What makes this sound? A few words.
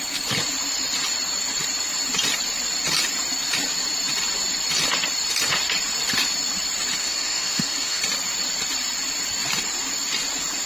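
digging tool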